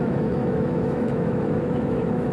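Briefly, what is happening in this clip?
Steady cabin noise of an Airbus A310 on final approach, heard from a seat over the wing: engine drone and rushing air, with a steady low hum.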